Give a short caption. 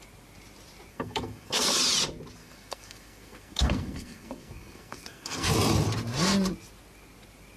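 Handling noise from a metal amplifier case being pressed on and shifted about on a work mat.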